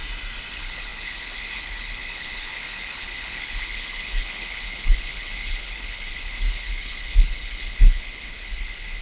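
Steady rushing hiss of Hickory Nut Falls' water pouring down the rock face. Several low bumps hit the microphone in the second half.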